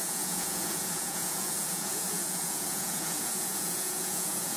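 GWR 5600 class 0-6-2 tank steam locomotive standing at idle, a steady, unbroken hiss of escaping steam.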